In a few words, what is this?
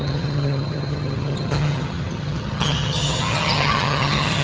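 volleyball game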